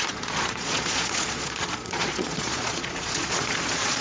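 Plastic wrapping crinkling and rustling in irregular crackles as it is pulled off a packed LED grow light, loudest right at the start.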